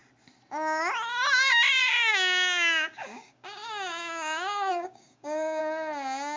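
A young baby vocalizing in four long, drawn-out pitched wails that waver up and down: her attempt at singing. The first, about half a second in, is the loudest, rising and then falling in pitch.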